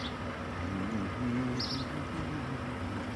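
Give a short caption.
Stopped traffic of semi trucks and cars idling: a steady low diesel engine hum.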